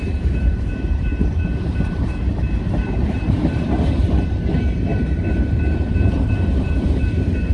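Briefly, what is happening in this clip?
Freight train's tank cars and covered hoppers rolling past: a steady low rumble of steel wheels on rail, with clicks of the wheels over rail joints.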